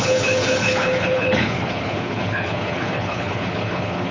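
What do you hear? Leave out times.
MTR Island Line M-Train running through the tunnel: a steady rumble of wheels on rail.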